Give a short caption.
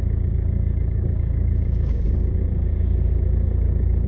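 A car heard from inside its cabin.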